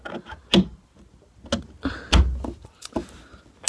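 Handling noise while a phone charger is fitted: a few sharp plastic clicks and knocks, with a dull thump a little past halfway.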